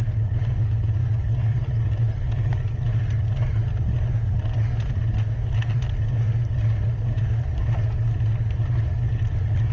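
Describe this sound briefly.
Steady low wind rumble buffeting the microphone of an action camera mounted on a road bike's handlebars as the bike rides along a paved road.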